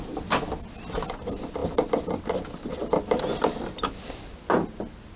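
Phillips screwdriver turning a screw into the plastic case of an Epson XP-55 printer: a run of small, irregular clicks and scratchy ticks, with a sharper click about half a second in and another near the end.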